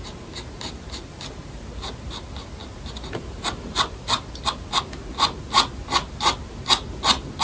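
Fine-line ink pen scratching on watercolour paper in short strokes. The strokes are faint and sparse at first, then louder and quicker from about halfway, at roughly three a second.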